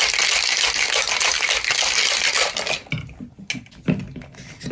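Ice rattling hard inside a stainless steel cobbler cocktail shaker being shaken, a rapid continuous clatter that stops about three seconds in. It is followed by a few light knocks as the shaker is handled on the counter.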